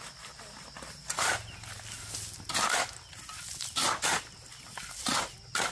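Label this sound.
rocks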